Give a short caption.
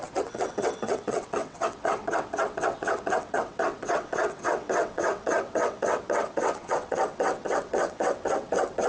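Graphite pencil hatching on drawing paper.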